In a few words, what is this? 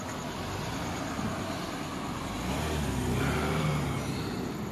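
car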